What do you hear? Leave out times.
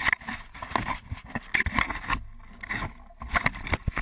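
Water lapping and splashing against a stand-up paddleboard, with the knock and splash of paddle strokes.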